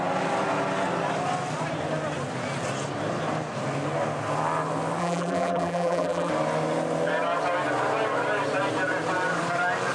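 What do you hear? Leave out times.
Race car engines revving up and down as several cars accelerate and lift off around the bends of a dirt autocross track.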